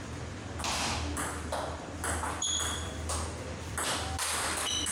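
Table tennis rally: a celluloid-type ping-pong ball clicking sharply off the bats and the table, about a dozen hits at two to three a second, with a steady low hum underneath.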